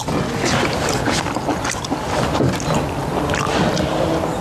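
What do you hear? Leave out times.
Close-up eating noises: chewing and mouth clicks while eating steak, with scattered light clicks of metal tongs and a knife, over a steady background hiss.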